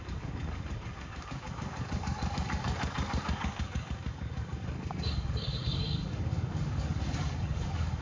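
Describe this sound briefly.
Công nông farm truck's single-cylinder diesel engine chugging as it hauls a load of crushed stone, heard from close behind, mixed with the engine of the motorbike it is filmed from.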